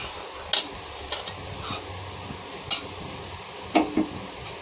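Steel spatula scraping and knocking against an iron kadhai while a thick mawa-and-sugar mixture is stirred. There are a few sharp scrapes, the loudest about a half, two and a half and three and a half seconds in, over a faint steady hiss.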